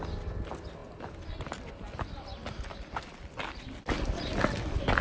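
Footsteps on a cobblestone street, a scatter of hard taps, with faint voices. The taps get louder and busier about four seconds in.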